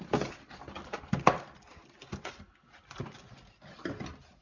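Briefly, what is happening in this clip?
Cardboard-and-plastic toy box being handled and pulled at to free a toy from its packaging: scattered knocks, clicks and rustles.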